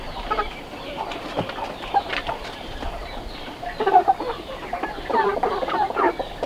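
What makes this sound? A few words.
chicken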